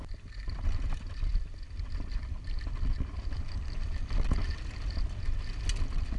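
Wind rumbling over the camera's microphone as a mountain bike speeds down a dirt trail, with scattered clicks and knocks from the bike jolting over bumps, one sharp knock about five and a half seconds in.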